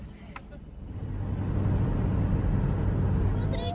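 Road and engine rumble of a car moving at highway speed, heard from inside the cabin, swelling over the first two seconds and then holding loud and steady. Near the end a sustained high pitched tone cuts in over it.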